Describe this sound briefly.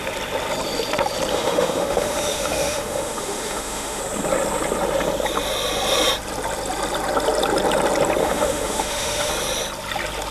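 Bubbling and gurgling of scuba divers' exhaled air from their regulators, recorded underwater through a camera housing.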